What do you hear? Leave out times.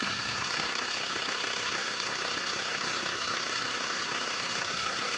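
Mazda BT-50's 3.2-litre five-cylinder turbo-diesel engine idling steadily, heard close up with the bonnet open.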